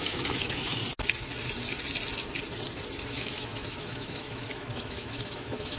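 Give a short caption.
Water pouring from the fill inlet into a top-load washing machine's drum as it fills, a steady splashing rush onto suds and clothes.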